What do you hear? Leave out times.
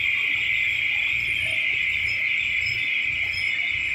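Steady high-pitched hiss with a low, regular pulsing underneath, the running noise of ice plant machinery.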